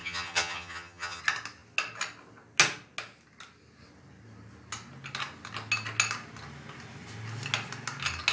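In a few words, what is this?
spoon and bowl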